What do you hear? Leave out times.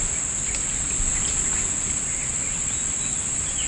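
Steady high-pitched drone of insects in the riverside forest.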